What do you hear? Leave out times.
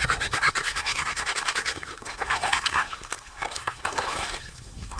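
Water splashing and trickling in uneven bursts as fish and a crab are rinsed by hand in shallow stream water.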